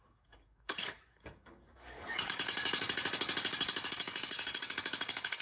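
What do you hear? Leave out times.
Electric jackhammer hammering rapidly as its chisel breaks out earth and rock in a trench.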